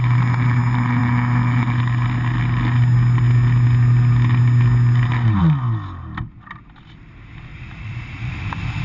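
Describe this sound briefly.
ParkZone Radian electric glider's brushless motor and folding propeller running at a steady pitch.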